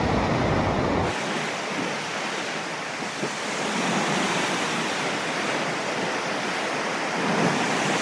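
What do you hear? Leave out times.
Ocean surf washing over and breaking around shoreline rocks, a steady rush of water that swells and eases.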